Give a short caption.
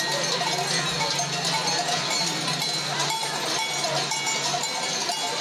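Glöckler runners' large waist bells clanging continuously as the group jogs past. Many bells ring at once in a dense, unbroken jangle.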